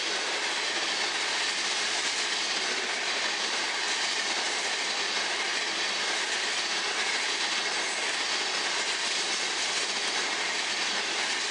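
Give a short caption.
Oil tank cars of a unit freight train rolling past at speed: a steady, loud rush and rumble of steel wheels on the rails.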